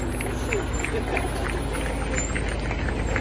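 Fire engine's diesel engine running low as the pumper rolls slowly past, under a steady outdoor crowd background with scattered light ticking sounds.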